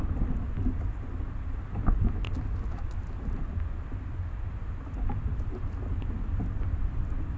very strong wind. contact microphones placed amongs the trunks of the bush. at the same time I am recording atmospheric VLF emissions